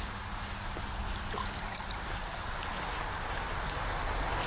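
Low rumbling outdoor noise on the camera microphone under a steady, high-pitched insect drone, with a few light clicks and one sharper click near the end.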